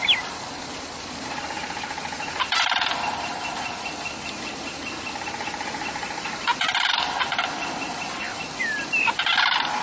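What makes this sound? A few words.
bird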